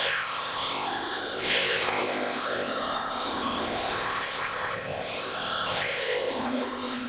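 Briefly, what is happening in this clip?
Align T-Rex 700 nitro RC helicopter in flight, its YS .91 glow engine and rotors running hard. The pitch rises and falls over and over as it climbs, dives and passes by.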